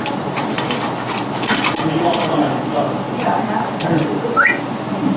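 African grey parrot giving one short rising whistle about four and a half seconds in. A quick cluster of sharp clicks comes about one and a half seconds in, over faint low mumbling.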